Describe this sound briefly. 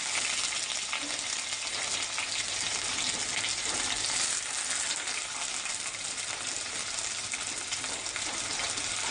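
Sliced onions sizzling in hot mustard oil in a kadai.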